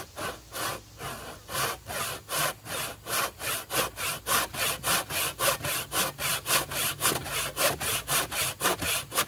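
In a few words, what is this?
hand saw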